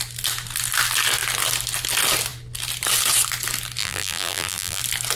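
Foil wrapper of a Magic: The Gathering booster pack crinkling as it is pulled and torn open by hand, with a short lull about halfway.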